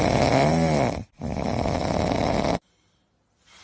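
A sleeping man snoring loudly: two long snores, the first ending with a rising-then-falling note, then it stops about three seconds in.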